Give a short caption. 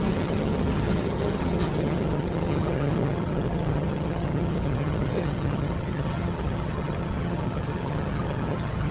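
Electric commuter train running, heard from inside the driver's cab: the steady rumble of wheels on rail and running gear, with pitched hums that shift as it goes.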